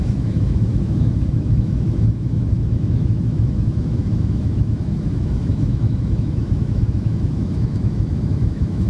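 Steady low rumble of engine and airflow noise inside the cabin of a Boeing 737-700 with CFM56-7B engines, descending on final approach.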